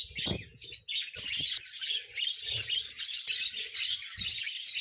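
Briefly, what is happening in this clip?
A flock of budgerigars chirping and chattering without pause, with occasional soft low knocks underneath.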